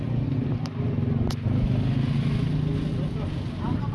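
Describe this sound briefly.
A motor vehicle's engine running close by, a steady low rumble, with voices in the background and a few sharp clicks.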